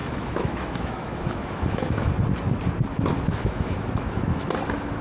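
Tennis rally on a clay court: sharp pops of the ball struck by rackets a second or two apart, with softer ball bounces between, over a steady low rumble. A steady hum begins near the end.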